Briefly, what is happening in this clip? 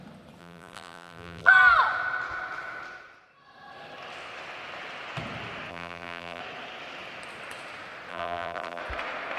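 Table tennis ball clicking off rackets and table in short rallies.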